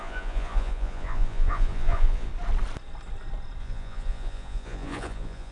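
Strong wind buffeting the microphone aboard an inflatable boat, a dense low rumble, with a couple of sharp knocks near the end.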